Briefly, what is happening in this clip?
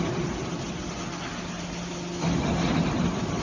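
SBJ-360 hydraulic metal-chip briquetting press line running: a steady low hum from the press's hydraulic power unit under the scraping rattle of metal chips on the feed conveyor.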